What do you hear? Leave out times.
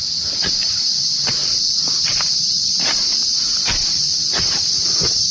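Steady high-pitched insect chorus drones throughout.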